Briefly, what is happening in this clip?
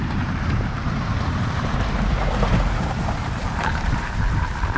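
A vehicle approaching and drawing near.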